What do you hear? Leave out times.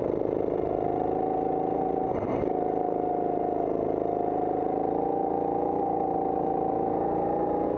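Go-kart engine heard from on board, running hard with its pitch climbing slowly as the kart gains speed.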